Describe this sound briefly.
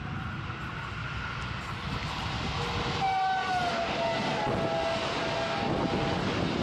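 AGE-30 diesel-electric locomotive and passenger train approaching and passing at speed.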